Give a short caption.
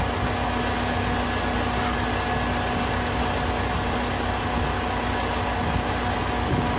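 A vehicle engine idling, a steady, unchanging hum.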